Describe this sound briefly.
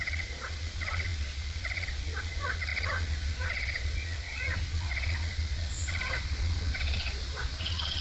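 Frogs calling from the lake in a dense chorus of short, overlapping croaks, over a low steady rumble.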